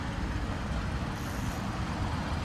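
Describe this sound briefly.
A steady low vehicle rumble, with faint tones slowly wavering in pitch above it.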